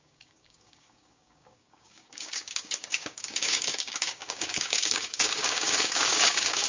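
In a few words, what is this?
boiling water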